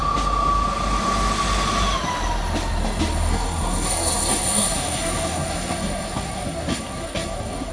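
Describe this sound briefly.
South Western Railway diesel multiple unit moving along the platform, engine rumbling under a steady high whine.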